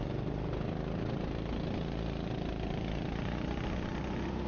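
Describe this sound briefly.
Rental go-kart engine heard onboard, revving up on the straights and dropping back when lifting for corners.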